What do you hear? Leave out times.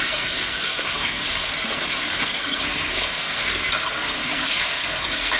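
Tap water running steadily into a bowl of cut raw potatoes, rinsing the starch off them.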